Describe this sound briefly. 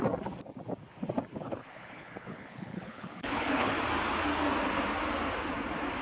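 Outdoor street sound dominated by wind buffeting the camera microphone, with passing road traffic and brief faint voices.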